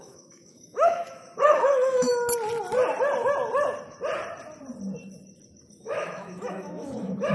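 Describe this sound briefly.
Dog barking in bouts of quick repeated barks, with short pauses between bouts. A steady high-pitched chirring runs underneath.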